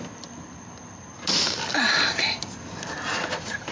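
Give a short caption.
Handling noise from a plastic fuel line and its quick-connect fitting being pushed and routed under the car: scattered rustles and a few sharp clicks.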